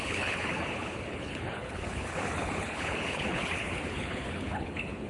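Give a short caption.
Steady wind rushing over the microphone.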